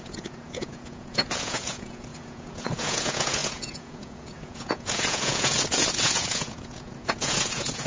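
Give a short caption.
Bubble wrap crinkling in intermittent handfuls as it is pulled off a glass spice jar, with a few sharp clicks among the rustling.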